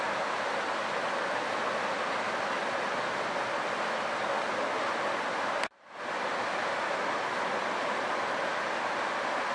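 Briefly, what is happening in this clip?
Steady rush of flowing river water, an even hiss.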